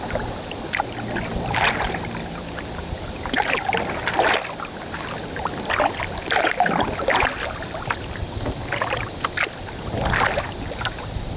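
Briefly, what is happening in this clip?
Kayak paddle strokes in calm river water.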